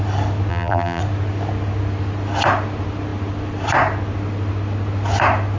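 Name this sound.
knife chopping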